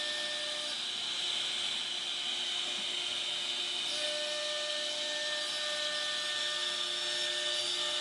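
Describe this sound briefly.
CNC router running steadily, its spindle whining as the bit routes grooves into a sheet board, with the dust extraction drawing air and chips through the hose.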